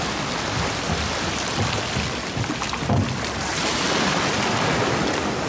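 Harbour water washing and lapping against a flooded concrete boat ramp and floating dock, a steady noisy wash, with a single low thump about two and a half seconds in.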